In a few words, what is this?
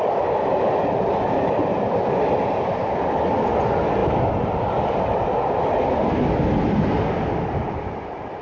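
steam train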